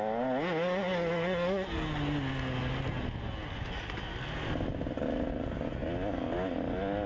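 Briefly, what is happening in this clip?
KTM 150 XC two-stroke motocross engine under riding load, the revs climbing and dropping again and again as the throttle is worked and gears change.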